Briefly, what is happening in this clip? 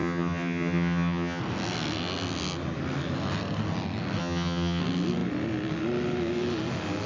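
Motocross bikes racing on the track, several engines running at once with their pitch rising and falling as the riders work the throttle.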